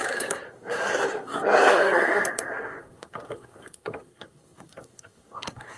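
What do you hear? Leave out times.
A man's heavy, breathy gasps.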